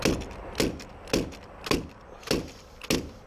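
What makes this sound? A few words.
nailer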